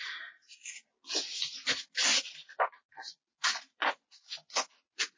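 Paper sticker sheets and tweezers being handled: rustling and crinkling with a string of short, sharp clicks as planner stickers are peeled and placed.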